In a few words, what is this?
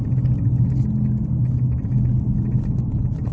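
kitten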